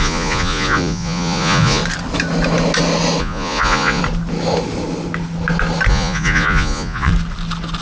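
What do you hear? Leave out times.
Irregular light metallic clicks and scrapes of brake hardware being worked by hand: the shoes, springs and hold-down keepers of a VW Beetle rear drum brake being fitted onto the backing plate.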